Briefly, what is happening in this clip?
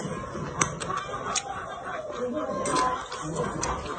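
Close chewing and lip-smacking with sharp wet clicks while eating roast chicken, over clucking poultry calls.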